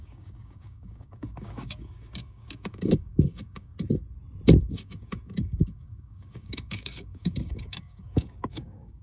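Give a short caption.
Thin metal pry tool clicking and scraping against the brake pedal bracket and the plastic brake light switch of a 2008 Chevrolet Tahoe as the stubborn switch is worked loose: many irregular sharp clicks and knocks.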